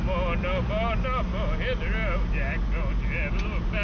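Steady engine and road noise inside a moving ute's cab, with a man singing over it in a wavering voice.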